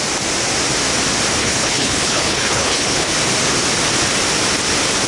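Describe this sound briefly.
Sudden burst of wind.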